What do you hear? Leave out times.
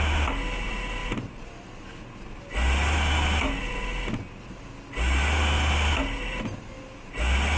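Industrial sewing machine servo motor spinning up and stopping again and again: seven runs of a steady hum.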